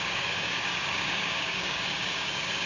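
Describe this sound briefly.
Jet engines of a regional airliner running on the ramp.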